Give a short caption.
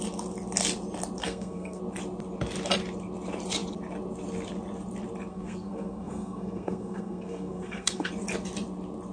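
Close-miked eating of lettuce wraps: crisp lettuce crunching, biting and wet chewing, with many short mouth clicks.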